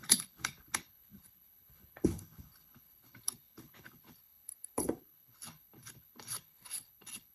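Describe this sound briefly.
Hand tools working on a Motorcraft 2150 carburetor's top cover: scraping and rubbing of metal parts with scattered knocks.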